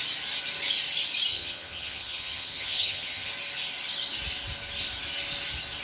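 Many small birds chirping constantly, a dense overlapping chatter with no pause.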